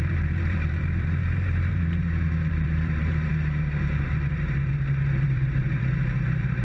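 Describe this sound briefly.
Dirt-track race car's engine running hard at speed, heard from inside the cockpit.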